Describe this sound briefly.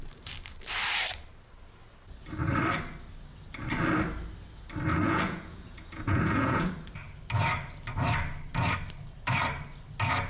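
Needle files rasping by hand on the small brass and bronze parts of an antique lighter.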